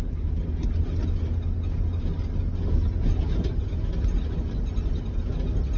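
Steady low drone of a utility van's engine and road noise heard from inside the cabin while driving, with the dash A/C vents blowing. The engine seems to be running fine after a hard start.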